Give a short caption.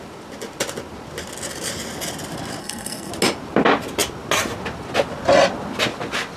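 A glass cutter's wheel scoring a pane of antique glass along a straightedge.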